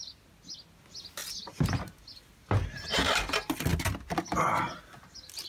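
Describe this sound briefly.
Clear plastic film wrapping crinkling and rustling around a moulded plastic tractor seat as it is handled and unwrapped, in irregular bursts with short pauses, with scattered knocks of the seat being moved.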